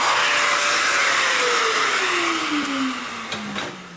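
Festool Domino joiner running with a steady rushing whine, then switched off about one and a half seconds in, its motor pitch falling steadily as it winds down and fades.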